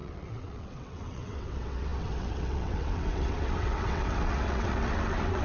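Heavy truck driving along a highway: engine and road noise, with a deep rumble that comes in about a second in and grows steadily louder.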